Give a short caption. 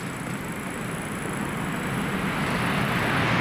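Eurostar Class 374 high-speed train running through the station at speed.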